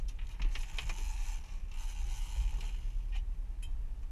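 A quick run of clicks and knocks from a spinning rod and reel being handled and set in a rod holder, then a couple of single clicks near the end, over the steady low rumble of the boat underway.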